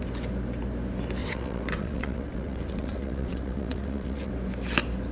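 Baseball cards slid one at a time off a handheld stack: faint crisp flicks and clicks of card stock, with a sharper click about five seconds in, over a low steady hum.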